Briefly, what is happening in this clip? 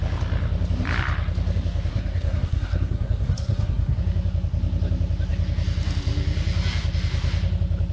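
Quad bike (ATV) engine idling steadily with a low, even rumble.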